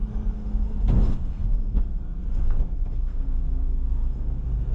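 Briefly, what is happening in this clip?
Solaris Urbino 18 articulated city bus engine running under way, heard from inside the bus. Its pitch climbs and drops back as the automatic gearbox shifts. The engine falls back to a steadier idle-like note later, with a few sharp hisses or clunks.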